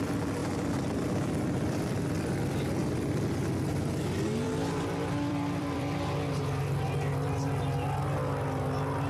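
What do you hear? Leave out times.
Drag race car engine idling steadily with a deep, even note.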